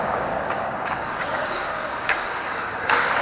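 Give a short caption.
Ice hockey play right in front of the goal: skate blades carving and scraping the ice, with frequent sharp clacks of sticks and puck.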